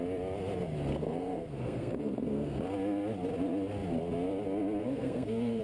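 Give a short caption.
Off-road dirt bike engine heard close up from on board, revved hard and continuously as the bike is ridden along a dirt trail, its pitch rising and falling constantly with throttle changes and gear shifts.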